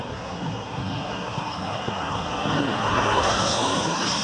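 Steady hiss of falling rain with wind on the microphone, swelling into a louder rushing hiss about three seconds in.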